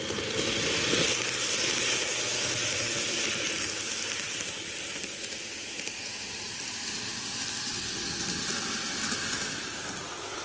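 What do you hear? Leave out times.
N-gauge model train (GreenMax Kintetsu 12410 series) running on TOMIX track.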